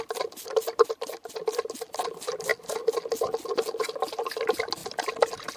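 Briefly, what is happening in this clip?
French Alpine goat kid sucking milk from a bottle nipple: rapid, regular sucking strokes with milk gurgling in the bottle, heard close against the bottle, over a steady hum.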